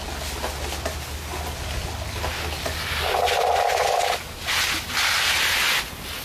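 Iced coffee slurped through a straw: a loud sucking gurgle starting about three seconds in and lasting about a second, followed shortly by a second, hissier burst.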